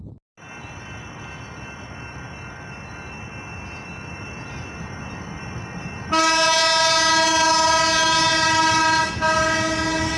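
A light-rail trolley running past at close range, its rumble growing louder as it comes in. About five and a half seconds in, its horn sounds a loud, steady note. The horn breaks off briefly and sounds again near the end.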